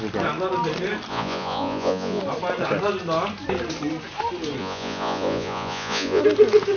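Two people talking while small cardboard blind boxes are handled and opened by hand, with a few short clicks and scrapes of the packaging among the voices.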